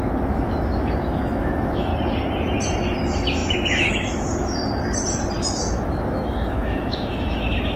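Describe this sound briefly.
Small birds chirping and twittering.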